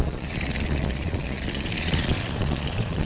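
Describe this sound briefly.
Road noise heard from a moving car: heavy wind noise and tyre roar.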